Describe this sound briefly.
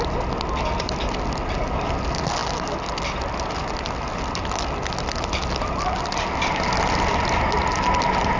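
Strong blizzard wind buffeting the camera microphone: a steady low rumble and rushing noise with many crackles and clicks.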